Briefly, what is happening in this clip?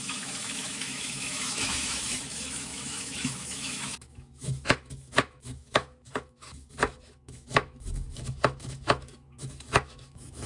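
Scattered knocks and rustles of lemons being handled in their trays.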